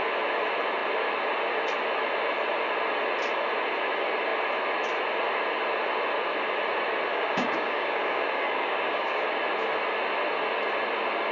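CB radio receiver putting out steady static hiss through its speaker, with no strong station on the channel. A few faint clicks come through the hiss.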